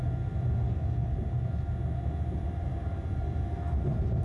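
Locomotive running light, heard from inside its cab: a steady low rumble with a faint steady whine above it.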